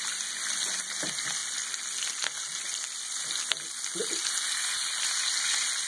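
Bacon strips frying in their rendered grease on an electric griddle: a steady sizzling hiss with crackle, and a couple of sharp grease pops near the middle.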